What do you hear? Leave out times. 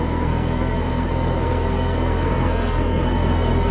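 An engine running steadily.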